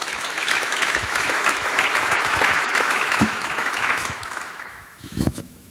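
Audience applauding, building up at once, then dying away about five seconds in, with a few light knocks near the end.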